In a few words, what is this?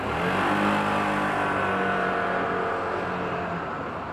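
vehicle engine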